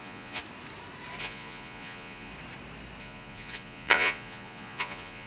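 Scattered footsteps on a paved path strewn with dry leaves, with one louder knock about three and a half seconds in, over a steady low background hum.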